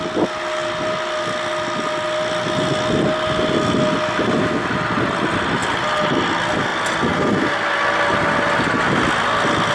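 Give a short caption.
Kubota M6040SU tractor's diesel engine running steadily under load as it tows a loaded trailer through deep mud, with the tyres churning and slinging wet mud.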